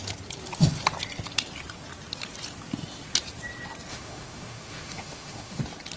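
Dogs snapping up and chewing hand-fed pieces of grilled chicken: scattered wet mouth clicks and small crunches. A short low sound about half a second in is the loudest.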